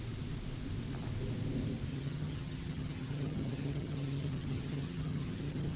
wengen, cricket at night
in the night, close to a field, a cricket chirping and a plane crossing the sky.
soundmap d - social ambiences and topographic field recordings